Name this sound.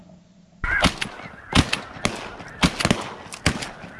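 shotgun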